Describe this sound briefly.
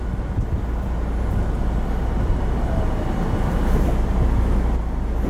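Unrenovated Tokyo Metro 02 series subway car with Toshiba IGBT-VVVF inverter control, heard from inside the car while running: a loud, steady rumble of wheels and traction motors.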